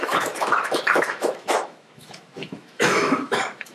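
Audience applause thinning out and dying away over the first two seconds, then a single short cough about three seconds in.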